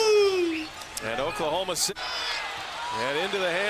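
A drawn-out excited shout that falls steadily in pitch and fades out about a second in, followed by quieter speech.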